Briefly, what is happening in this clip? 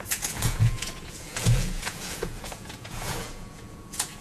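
Trading cards being handled and flipped through one at a time, making irregular light clicks and taps as cards slide over each other and are set down on the table.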